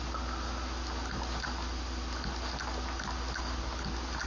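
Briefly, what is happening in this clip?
Irregular clicks of computer keyboard keys and mouse buttons, single or in quick little runs, over a steady electrical hum.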